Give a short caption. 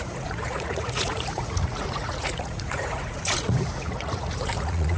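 Kayak being paddled on a river.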